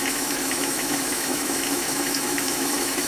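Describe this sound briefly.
Shavette razor with a pre-cut half blade scraping through lathered stubble on the neck, heard as faint, scattered short scratchy ticks over a steady background hiss.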